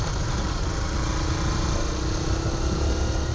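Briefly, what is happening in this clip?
Motorcycle engine running steadily while riding, its pitch rising and falling slightly with the throttle.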